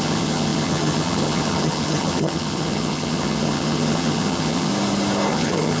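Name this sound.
machine hum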